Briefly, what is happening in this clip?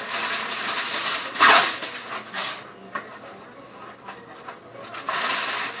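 Kitchen handling noises: two stretches of rustling from a package being handled, each ending in a sharp, loud clatter.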